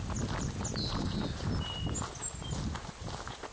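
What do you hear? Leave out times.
Footsteps walking across a mown, dry grass field: a steady run of soft low thuds.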